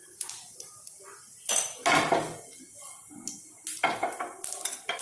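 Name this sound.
mustard seeds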